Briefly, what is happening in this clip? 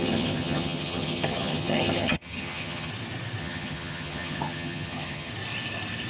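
Oil sizzling in a karahi as chopped onions fry and are stirred with a spatula.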